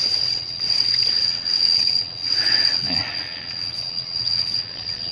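Insects trilling in one steady, unbroken high-pitched tone.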